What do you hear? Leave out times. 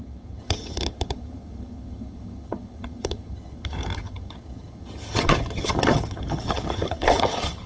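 Fold-out paper lyric insert of a CD rustling and crinkling as it is unfolded and handled. The rustling comes in bursts.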